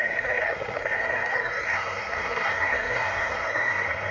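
A 1/14-scale radio-controlled Mercedes-Benz tractor truck running: a steady high whine over a low rumble that grows stronger about three seconds in.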